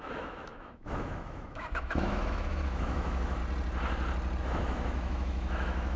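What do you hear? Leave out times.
KTM 890 Adventure's parallel-twin engine running as the motorcycle rides at low speed.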